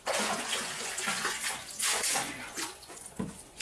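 Water pouring and splashing at a well with a wooden windlass. It starts about a quarter second in, gushes loudest about two seconds in, and dies down near the end.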